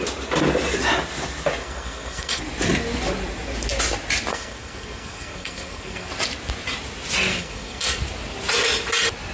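Old corded power tools being handled: plastic and metal housings knocking and clattering, with a series of separate knocks. The loudest come about half a second in and again near the end.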